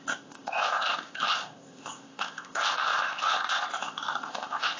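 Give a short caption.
3x3 Rubik's cube being turned rapidly by hand: irregular, fast plastic clicking and clattering as the layers twist while one face is solved.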